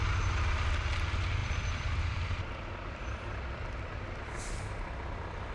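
An engine running with a deep rumble that eases off about two and a half seconds in, and a short hiss of air about four and a half seconds in.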